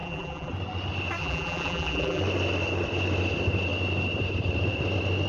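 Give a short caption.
Bus engine running, heard from inside the bus.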